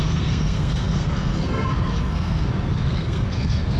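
Steady low rumble of outdoor town ambience, with a brief faint horn-like toot about two seconds in.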